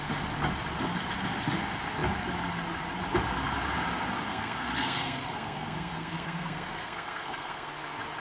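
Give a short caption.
Mack automated side-loader garbage truck running, its engine rising and falling as the hydraulic arm lifts and empties curbside cans.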